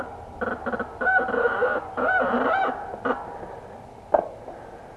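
Mountain bike brake squealing in a series of short pitched honks as the bike creeps down a steep trail on the brakes, a sign of the glazed front brake pad. A single sharp click about four seconds in.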